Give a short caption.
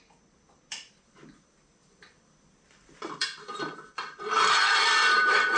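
Metal parts of a bench-grinder pedestal stand, its steel tube and cast iron base, being handled: a few light clicks.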